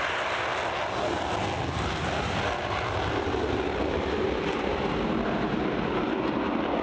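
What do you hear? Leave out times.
Blue Angels jets flying over, a continuous jet roar.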